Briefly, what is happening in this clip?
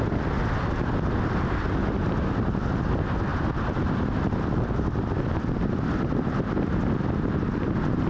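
Steady road and wind noise of a car driving at speed: a constant rush of tyres and air.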